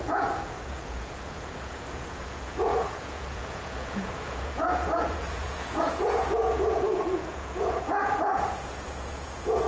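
A dog giving several short yips and barks, some in pairs, with a longer wavering whine about six and a half seconds in. A steady low hum runs underneath and stops about seven and a half seconds in.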